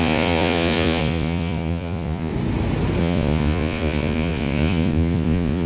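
A motor vehicle engine running steadily, with a burst of hiss over about the first second.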